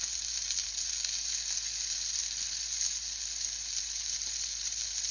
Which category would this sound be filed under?
Sound effects > Objects / House appliances